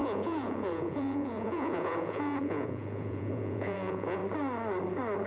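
A Mandarin-language broadcast voice from All India Radio's shortwave service, played through a National Panasonic radio-cassette recorder's speaker. The reception is poor, with a steady low hum, a noise haze and a faint high whistle under the voice.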